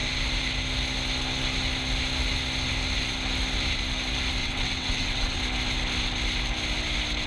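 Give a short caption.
Yamaha Cygnus 125 cc single-cylinder scooter engine running at a steady cruise, over a continuous rush of wind and road noise.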